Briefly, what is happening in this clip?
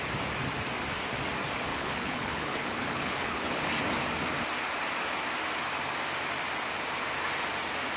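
Heavy rain pouring steadily onto trees, a continuous even hiss.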